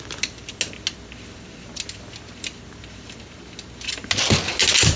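A Holland Lop rabbit crunching cabbage: a few sharp, scattered crunches. About four seconds in comes a loud burst of rustling and scraping lasting about a second.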